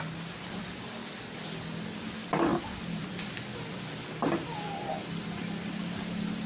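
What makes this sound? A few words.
knife blade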